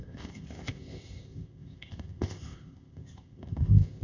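Hands handling trading cards and plastic pack wrappers: scattered rustles and light taps, with a soft thump near the end.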